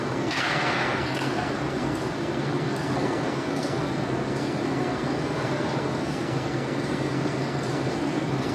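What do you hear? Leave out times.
A steady low machine hum.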